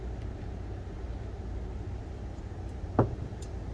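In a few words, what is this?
glass bottle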